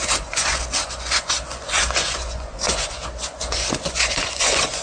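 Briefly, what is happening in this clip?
Thin printed paper being torn by hand, in many short rips and rustles that come and go.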